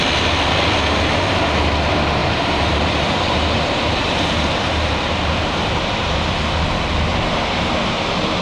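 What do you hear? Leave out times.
Small turboprop airplane's engines and propellers running loud as it rolls up the runway after landing and taxis onto the apron.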